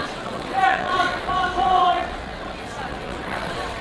Xiangshang Market, West Dist., Taichung City - Walking through the market
Walking through the market, Traffic sound, The vendor sells sound
West District, Taichung City, Taiwan, 22 March 2017